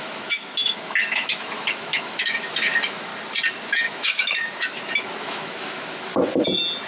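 Steel bars clinking against a 5.3 LS engine's main bearing cap as it is levered and wiggled loose from the block: a run of light metallic ticks and clicks, then a louder knock with a short metallic ring near the end.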